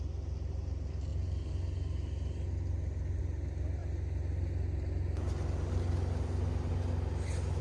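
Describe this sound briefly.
Jeep engine running steadily, a deep even drone with no change in pitch.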